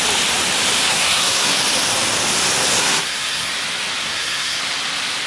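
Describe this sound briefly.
Steady outdoor ambience of a snowy city street.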